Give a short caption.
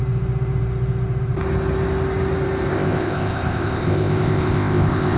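John Deere S660 combine's diesel engine running steadily, a continuous drone with a humming tone.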